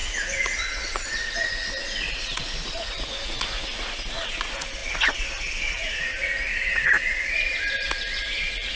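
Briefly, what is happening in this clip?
Forest songbirds singing and chirping, with a faint steady hum underneath.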